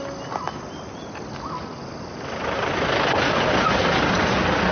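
A held flute note dies away at the start. From about halfway through, the rushing noise of a motor vehicle rises and then holds steady.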